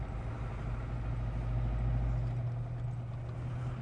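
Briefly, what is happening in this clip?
Vehicle engine and tyre noise heard from inside the cabin while driving, a steady hum whose pitch shifts a few times, with a few brief clicks or rattles.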